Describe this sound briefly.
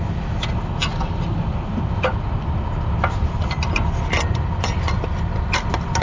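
Scattered light clicks and taps of the thermostat housing and hand tools knocking against engine parts as the housing is worked into place in the engine bay, over a steady low rumble.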